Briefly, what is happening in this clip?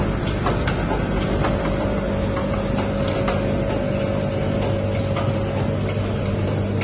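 Automatic pouch packing line running: a steady machine hum with a few held tones, broken by frequent small clicks and knocks from the moving parts.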